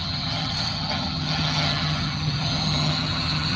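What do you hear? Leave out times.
John Deere loader tractor's diesel engine running as it manoeuvres round hay bales, its pitch rising and falling as the throttle changes.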